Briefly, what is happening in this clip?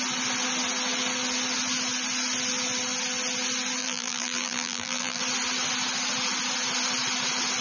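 CNC spindle milling a slot in aluminium plate with a small end mill, under a steady hiss from the mist-coolant spray nozzles.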